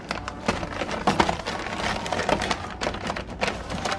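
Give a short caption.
Crinkling plastic bags and the clatter of jars and packages set onto kitchen cabinet shelves, irregular clicks and rustles.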